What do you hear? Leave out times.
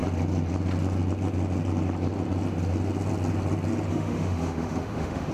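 Muscle cars accelerating hard away from a stop one after another, each engine note climbing in pitch as it revs up. There are three pulls.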